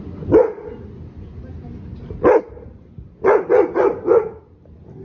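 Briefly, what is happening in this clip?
Rottweiler barking in deep, sharp barks.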